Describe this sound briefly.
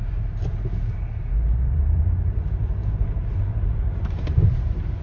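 Low rumble inside a Range Rover Sport's cabin as it crawls over a rough, rocky forest trail, with several knocks from the body and suspension over bumps.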